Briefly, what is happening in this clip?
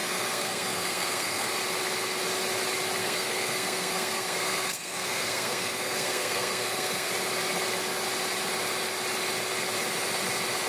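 Mondial Prática 400 W stand mixer running steadily, its beaters whisking a thin liquid batter of eggs, sugar, milk and oil.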